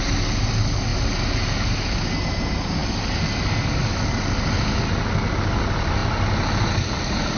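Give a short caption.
Semi-truck tractor's diesel engine running steadily at low speed while manoeuvring a 40-foot container trailer.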